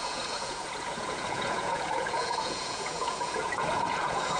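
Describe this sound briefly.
Scuba diver breathing through a regulator underwater, heard faintly.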